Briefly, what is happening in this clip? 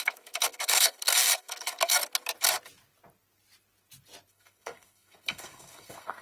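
Rough scraping strokes against the rusty steel of a riding-mower cutting deck.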